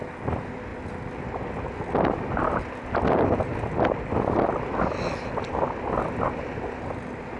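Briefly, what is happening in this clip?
Wind buffeting the microphone of a bicycle coasting fast downhill, with irregular gusts and knocks throughout.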